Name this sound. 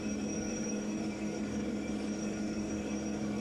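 machine hum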